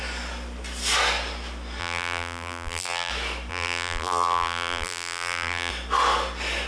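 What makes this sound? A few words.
breathing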